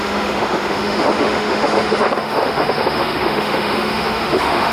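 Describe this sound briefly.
Armoured military vehicle driving, its engine running with a steady hum that grows louder.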